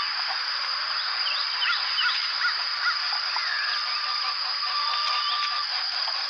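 Outdoor field ambience: a steady high-pitched whine over a dense hiss, with scattered short bird chirps and calls, busiest one and a half to two and a half seconds in. It cuts off suddenly at the end.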